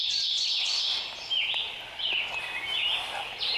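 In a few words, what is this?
bird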